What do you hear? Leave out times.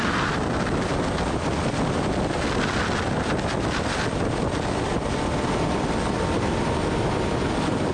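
Kawasaki Ninja ZX-10R inline-four engine under way.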